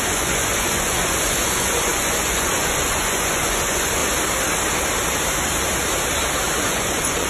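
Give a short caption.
Loud, steady rush of a torrent of water from a staged flood effect, the water gushing and spraying across the set.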